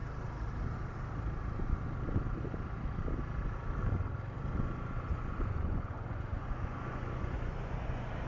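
Steady road and traffic noise of a vehicle travelling along a busy city road, with a constant low rumble.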